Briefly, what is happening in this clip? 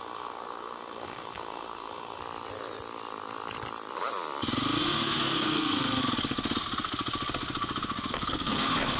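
Honda CRF450R's single-cylinder four-stroke engine heard from on board while trail riding.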